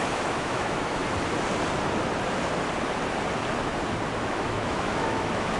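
Steady rush of sea water and wind past a sailboat under way, an even noisy wash with no breaks.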